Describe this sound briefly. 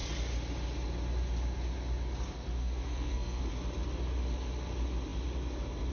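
Car engine and tyre rumble heard from inside the cabin while driving over a paving-block street.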